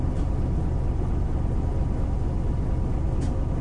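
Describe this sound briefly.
Hankyu city bus's diesel engine running at a steady low hum.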